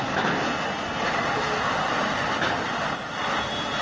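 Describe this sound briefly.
Steady, loud din of firefighting: fire-hose jets spraying water and fire-engine pumps running, with no single sound standing out.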